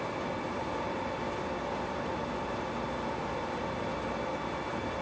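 Steady machinery hum and hiss with a few faint steady tones, even throughout.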